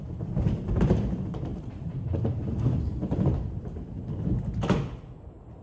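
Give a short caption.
Skateboard wheels rolling through a wooden skate bowl, a low steady rolling noise broken by repeated sharp clacks and knocks of the board on the wooden ramps.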